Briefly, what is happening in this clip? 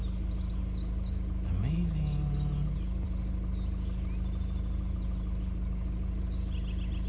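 A vehicle engine idling steadily.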